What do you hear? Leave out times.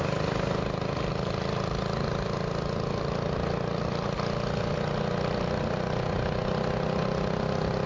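Minibike's small engine running steadily.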